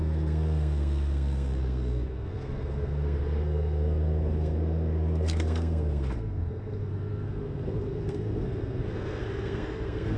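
Off-road 4WD engine running steadily at low speed on a dirt track, its revs dropping about two-thirds of the way in. A few sharp clicks and knocks around the middle.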